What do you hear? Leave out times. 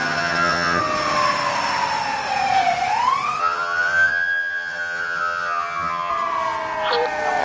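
Fire ladder truck running as it pulls out.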